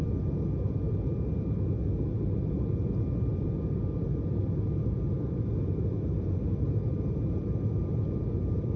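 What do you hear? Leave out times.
Steady cabin roar of an Embraer E190 in the climb after takeoff, heard from a window seat over the wing: a deep engine and airflow rumble from its General Electric CF34 turbofans.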